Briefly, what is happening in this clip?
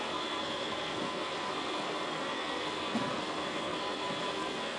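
Ambulance engine idling: a steady, unbroken drone with a constant high tone running through it.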